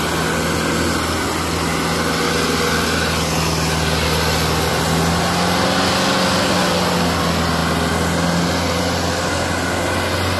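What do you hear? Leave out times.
Sonalika DI 750 tractor's diesel engine running hard and steady under heavy load while hauling a loaded sand dumper trailer up a bank.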